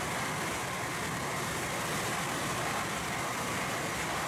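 Tokaido Shinkansen train passing through the station at speed without stopping: a loud, steady rush of wind and rolling noise.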